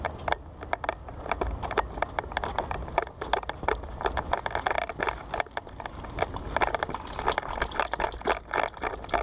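Irregular sharp clicks, cracks and rattles over a steady low rumble, typical of an indoor airsoft game: shots, BB strikes and gear rattling as a player moves.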